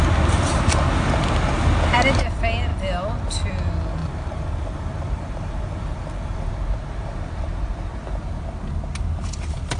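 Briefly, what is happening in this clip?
Steady low road rumble inside a moving car's cabin.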